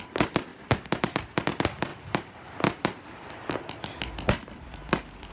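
Fireworks going off: an irregular string of sharp bangs and crackles, several a second, with one heavier boom a little past the middle.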